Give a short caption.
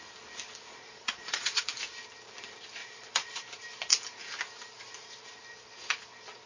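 Irregular sharp clicks and taps of small hard objects being handled, sometimes several in quick succession.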